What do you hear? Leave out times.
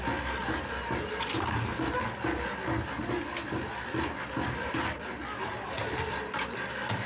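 Hand work on a building site: repeated scraping and rubbing strokes, broken by a few sharp knocks.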